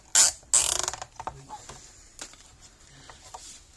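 Cable tie pulled tight through its locking head: two quick ratcheting zips, about half a second and half a second in, then a few faint clicks.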